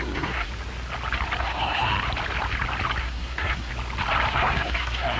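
Water splashing and churning, with brief cries now and then, over a steady low hum.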